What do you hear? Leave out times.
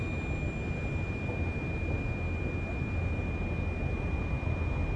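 Steady outdoor background rumble with a continuous high-pitched whine running over it.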